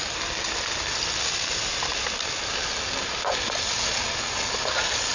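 Diced bacon, sausage and onion sizzling steadily in oil in a small Trangia storm-cooker pot, with a few sharp clicks of a spoon against the pot as it is stirred.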